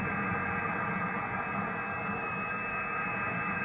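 Shortwave receiver audio from a Kenwood TS-870: a steady hiss of band noise with several steady data tones in it, cut off above about 2.7 kHz by the receiver's filter. It is a digital-mode signal, which the operator takes for FT8 or something like it.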